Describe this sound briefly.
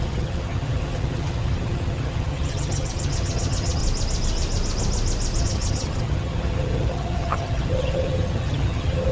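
Outdoor ambience.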